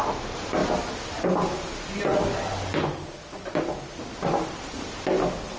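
Footsteps on a wooden floor at a steady walking pace, about one step every three-quarters of a second, each a dull knock with a short ring, with one sharper click about two and a half seconds in.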